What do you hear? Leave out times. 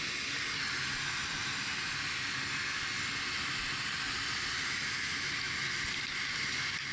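Vacuum cleaner running steadily through a bare hose end held against a table, with a steady high whistle in the suction. A few sharp clicks are scattered through it as small items are sucked into the hose.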